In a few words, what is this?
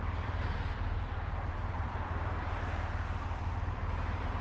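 motorcycle engine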